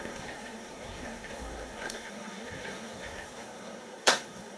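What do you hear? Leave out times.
Puppies mouthing and licking each other: faint scattered small wet clicks over a steady low hum.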